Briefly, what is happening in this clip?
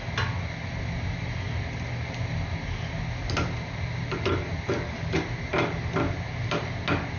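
Scattered small clicks and taps from fingers working at a motorcycle's chrome rail, peeling off an adhesive LED light strip, over a steady low hum.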